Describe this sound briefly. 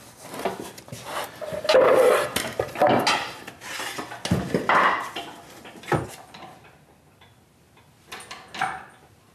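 Stacked 2x8 wooden blocks being pulled out and set down, knocking and clattering against each other and the floor.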